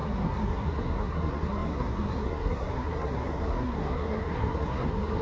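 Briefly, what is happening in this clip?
Coach's diesel engine idling close by: a steady low drone with an even hum and no change in pitch.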